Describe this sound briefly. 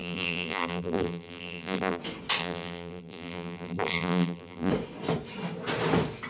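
Metal parts of a hand-assembled sewing machine head clinking and clicking against each other and against hand tools, in short irregular taps.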